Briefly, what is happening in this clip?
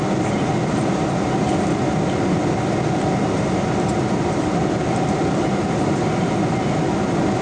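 Steady cabin noise of an airliner in cruise: the even hum of the jet engines and rushing air, heaviest in the low and middle range, with a few faint steady tones above it.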